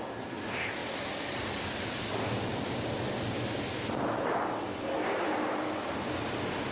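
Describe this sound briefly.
Steady machine noise of a car-body press shop, where large sheet-metal stamping presses run, with a few sharp knocks along the way.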